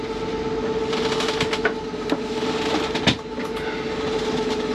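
Steady drone with a constant hum from the sailboat's engine, heard inside the cabin while the dismasted boat motors on. Several sharp clicks and taps from small tools and wires being handled.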